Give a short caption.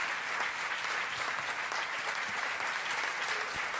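A large audience applauding in a long, steady round of applause.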